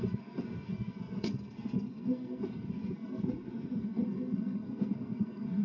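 Class 45 'Peak' diesel locomotive's Sulzer twelve-cylinder engine running steadily under power, a constant low drone mixed with wheel, rail and wind noise heard from a carriage window. One sharp click about one and a half seconds in.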